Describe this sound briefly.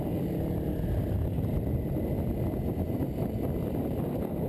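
Heavy wind rush over a motorcycle-mounted microphone, with a Honda CRF250L's single-cylinder engine running under load beneath it as the bike rides through bends.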